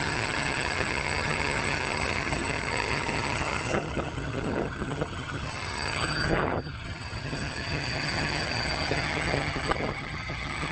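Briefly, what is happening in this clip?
Wind buffeting the microphone in gusts, over the thin, steady high whine of an E-flite F4U-4 Corsair RC model's electric motor turning its propeller as it taxis on grass.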